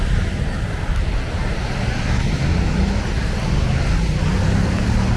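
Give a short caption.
Steady low rumble of beachfront ambience, with surf and road traffic blended together.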